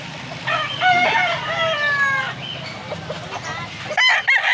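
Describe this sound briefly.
Gamecocks crowing.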